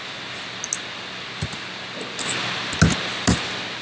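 Computer mouse and keyboard clicks: about ten light, irregularly spaced clicks, the two loudest about three seconds in and half a second later.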